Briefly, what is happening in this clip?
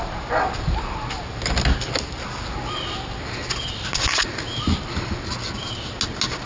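Sharp clicks and knocks from a camper's wooden side door being unlatched, opened and handled.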